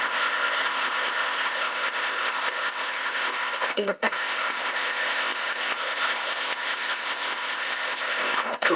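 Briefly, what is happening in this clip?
Ghost box sweeping radio frequencies.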